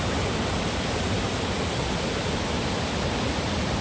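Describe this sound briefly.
A waterfall and the mountain stream below it rushing steadily, a dense wash of water noise.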